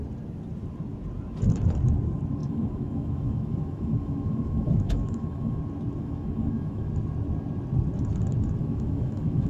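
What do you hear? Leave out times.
Low, steady road rumble of a moving car heard from inside the cabin.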